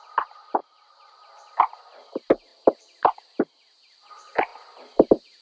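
A run of about fourteen sharp, irregularly spaced knocking clicks, some in quick pairs, over a faint steady hiss.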